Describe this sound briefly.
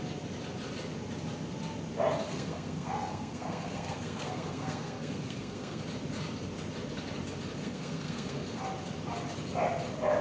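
Dogs in a shelter kennel barking and whining over a steady low hum.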